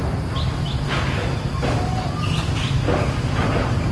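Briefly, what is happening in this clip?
A few short, scattered chirping animal calls over steady outdoor background noise, with occasional brief rustles.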